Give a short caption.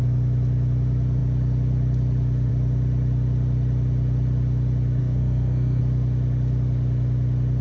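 2021 Ford Bronco's 2.7 L twin-turbo V6 with a muffler delete, idling steadily after a cold start.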